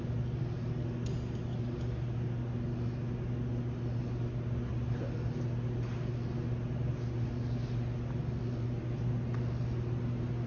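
Steady low droning hum of running machinery, unchanging in pitch, with a few faint clicks and rustles of gear being handled.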